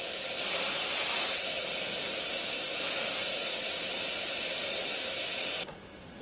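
Steady hiss of air through a brush-headed suction nozzle on a corrugated vacuum hose as it is drawn over a car body panel. The hiss cuts off suddenly about five and a half seconds in.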